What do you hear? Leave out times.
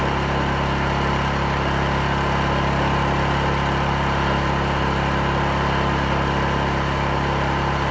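Chainsaw engine running steadily at high revs without a break, cutting a log lengthwise into lumber.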